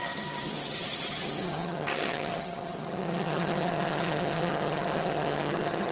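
Forging-line machinery: a sharp metal impact right at the start, a short burst about two seconds in, then a steady loud hiss over a low machine hum.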